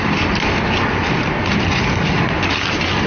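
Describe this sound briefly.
Paper label backing strip rustling and crinkling as it is handled and threaded through the rollers of a labeling machine, with scattered light clicks and taps from the machine parts.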